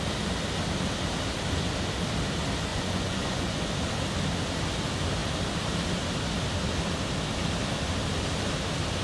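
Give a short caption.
Sengataki waterfall pouring into its plunge pool: a steady rush of falling water.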